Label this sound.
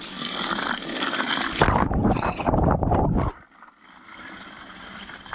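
water mill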